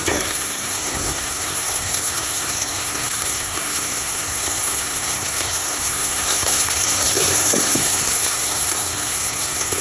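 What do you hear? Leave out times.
Sliced onions, tomato and green chillies sizzling steadily in hot oil in a stainless steel pan, with a few light knocks or scrapes now and then.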